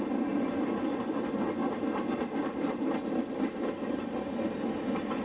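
Freight train cars rolling past on the rails: a steady rumble and rattle of the wheels, with a run of sharper wheel clicks over the rail joints in the middle.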